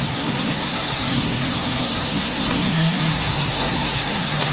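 Minced beef sizzling steadily as it fries in a wok, with a steady low hum underneath.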